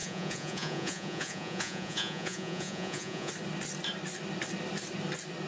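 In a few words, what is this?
wire brush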